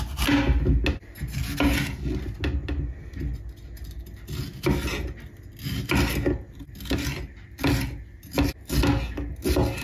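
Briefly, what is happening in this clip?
Kitchen knife cutting a green bell pepper on a cutting board.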